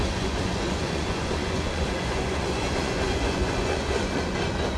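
Covered hopper cars of a freight train rolling past close by on steel wheels, a steady, loud noise of wheels running on the rails.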